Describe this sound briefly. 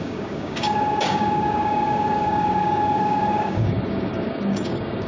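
Metal clatter and clicks as a printing plate is handled and clamped inside a unit of a Komori Lithrone L428 offset press.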